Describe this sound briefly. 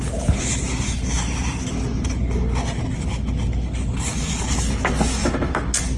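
Paper and card pieces being handled and slid against each other: soft rustling and rubbing, with a few brief light taps and clicks.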